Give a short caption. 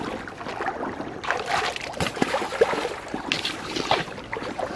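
Legs wading through shallow river water, a splash and slosh with each stride.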